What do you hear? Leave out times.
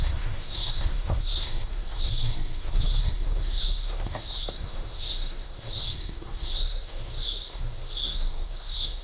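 Insects calling.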